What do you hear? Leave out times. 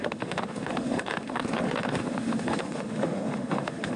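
Voodoo Bizango hardtail mountain bike riding a rough dirt singletrack: a steady rush of tyre and wind noise, with constant rattles and knocks as the bike bounces over the trail.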